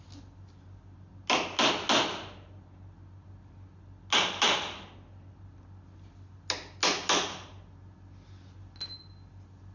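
Small hammer tapping a centre punch against a sheet-metal car body panel to mark pin holes: three bursts of two or three quick, ringing taps about two seconds apart. Near the end, a single light metallic ping.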